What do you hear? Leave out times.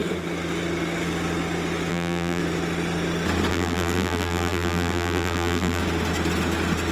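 A John Deere compact tractor's diesel engine runs steadily under load, driving a Baumalight 1P24 PTO stump grinder whose cutter wheel chews down a tall wood stump.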